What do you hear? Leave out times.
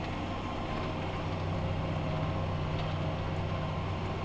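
Fendt 828 Vario tractor's six-cylinder diesel heard from inside the closed cab, running with a steady low drone while pulling a compost spreader across the field, swelling slightly a few times.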